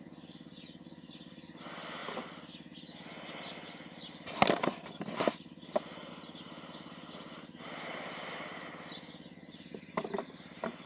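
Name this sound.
outdoor ambience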